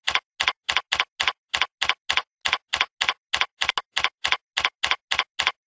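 Computer keyboard keys being typed at an even pace, a steady run of clicks about three a second, each keystroke a quick double tap as the key goes down and comes back up.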